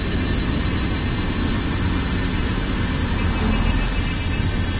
Taomi Ln., 埔里鎮種 Puli Township - In the parking lot
In the parking lot, Cicada sounds, Traffic Sound